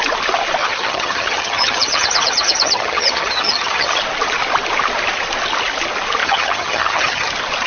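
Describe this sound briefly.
Brook water running and babbling steadily.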